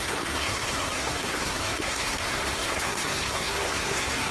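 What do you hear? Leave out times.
Steady rain falling on the leaves of an eggplant (brinjal) plant: an even hiss made up of many small drop impacts, unchanging throughout.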